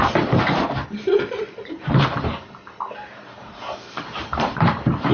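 A dog in rough play, rolling and scrabbling on a carpeted floor: a run of knocks, thumps and scuffles, with the dog's grunting and panting mixed in. The loudest thumps come about a third of half a second in, near the middle and again near the end.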